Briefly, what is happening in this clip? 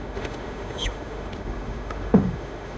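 Steady background hiss with scattered small clicks and taps.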